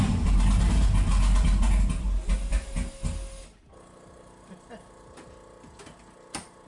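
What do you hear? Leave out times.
Turbocharged LS-based V8 drag car engine held on its launch limiter against the brake, loud and steady while it builds boost for the starting line.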